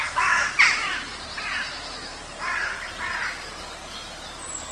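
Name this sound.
crow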